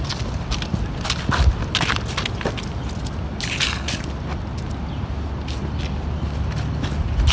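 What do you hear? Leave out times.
Footsteps on a dirt trail littered with dry leaves and twigs: irregular crunching and crackling as people and dog step through the leaf litter.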